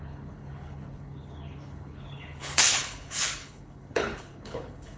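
Items being set down and arranged on hard bathroom surfaces. Plastic bottles go onto a tiled shelf and a picture frame onto a ceramic toilet tank. A few short knocks and scrapes come about halfway through, over a low steady hum.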